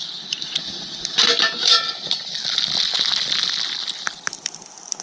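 Metal cookware clinking with a short ringing clank about one and a half seconds in, then a campfire hissing and crackling with scattered sharp pops.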